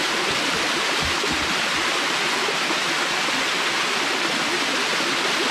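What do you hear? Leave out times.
Steady rush of water from a small rocky mountain stream and a thin waterfall pouring down a rock face into a pool.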